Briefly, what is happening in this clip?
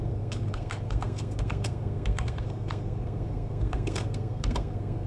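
Computer keyboard keys clicking in an irregular run as a short command is typed and entered, over a faint steady low hum.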